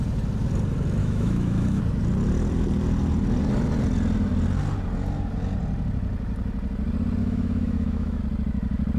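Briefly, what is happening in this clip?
Adventure motorcycle engine heard from on the bike, revving up and down repeatedly as it is ridden over rough grassy ground.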